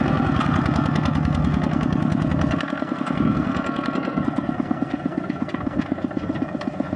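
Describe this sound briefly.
Kubota ZT155 single-cylinder diesel engine on a two-wheel walking tractor, chugging steadily with fast, even firing pulses while hauling a loaded trailer.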